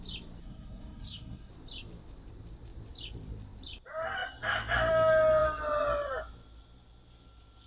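A rooster crowing once: a long call of about two and a half seconds, a little past halfway through, and the loudest sound here. Before it a small bird gives short, high, falling chirps about once a second.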